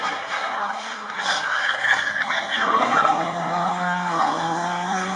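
A Toyota Corolla AE86 rally car's engine drops its revs into a corner, with tyres squealing about one and a half seconds in. The car then pulls away, its revs rising steadily under hard acceleration.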